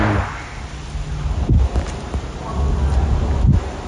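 The echo of a Rossi RS22 .22 rifle shot dying away through the woods over about a second, followed by two short, dull thumps about two seconds apart.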